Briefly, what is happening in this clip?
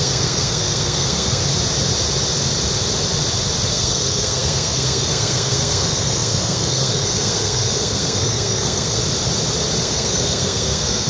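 Steady outdoor ambience: a low, even traffic rumble with a steady high-pitched drone over it, unchanging throughout.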